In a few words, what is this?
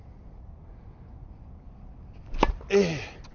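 tennis racket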